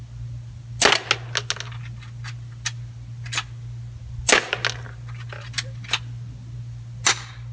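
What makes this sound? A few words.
BB gun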